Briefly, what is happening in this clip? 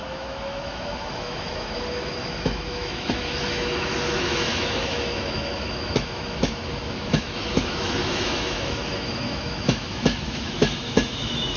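Virgin Class 390 Pendolino electric train pulling away.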